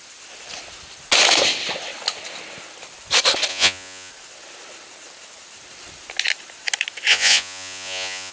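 A single shotgun shot about one and a half seconds in, the loudest sound, with a short tail of echo. Two later clusters of quieter, sharp metallic clicks and clacks follow, typical of a break-action shotgun being opened, reloaded and snapped shut.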